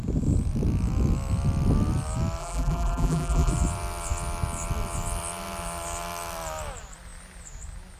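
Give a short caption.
Electric RC aerobatic plane (Pilot RC 67-inch Slick) flying a low pass.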